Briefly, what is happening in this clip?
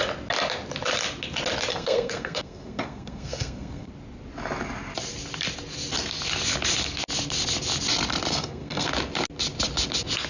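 Packaging crinkling and rustling as wrapped items are handled and dropped into a glass cup and clear plastic bins, with light taps and clicks of items and containers. It comes in several separate stretches with abrupt breaks between them.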